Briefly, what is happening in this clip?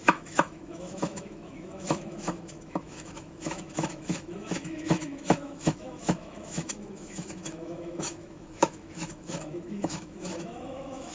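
Large kitchen knife slicing bell peppers into strips on a bamboo cutting board.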